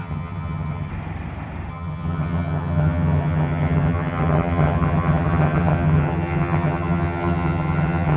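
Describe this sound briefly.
Massey Ferguson 385 tractor's four-cylinder diesel engine running steadily under load as it pulls a heavily loaded sugarcane trailer.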